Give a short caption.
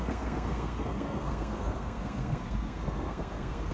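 Steady low rumble of road, wind and engine noise inside a Škoda Octavia II 1.9 TDI driving at speed on a country road, with wind buffeting the microphone.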